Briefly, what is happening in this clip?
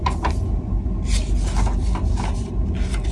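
Paper rustling and crinkling as sheets of photo paper and an instruction booklet are handled.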